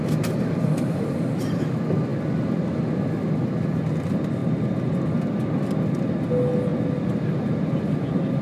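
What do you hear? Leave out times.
Airbus A320 jet engines at takeoff thrust, a steady roar heard from inside the cabin over the wing as the airliner lifts off and climbs.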